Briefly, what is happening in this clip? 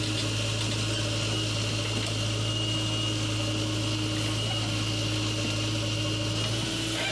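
JCB 3DX backhoe loader's diesel engine running steadily as the backhoe digs and swings soil.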